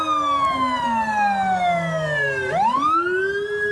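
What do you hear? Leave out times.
Police car sirens wailing.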